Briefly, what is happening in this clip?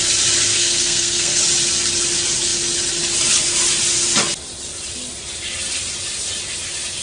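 Large fish pieces frying in hot oil in a wok, a steady sizzle.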